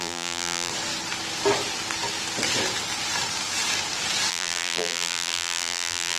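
Grated carrot, chopped red bell pepper and spring onion sizzling in oil in a frying pan as they are stirred with a wooden spatula. The sizzle gets louder about four and a half seconds in, and the spatula knocks lightly against the pan a few times.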